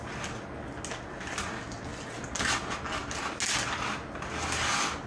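Thin plastic bags of soup broth crinkling and rustling in the hands as they are worked open. There are several short, sharp crackles, the loudest almost three and a half seconds in.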